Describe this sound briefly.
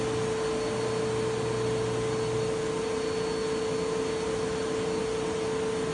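Alca 2030 ACT CNC router running, a steady whine over an even rush of air from the spindle and its extraction.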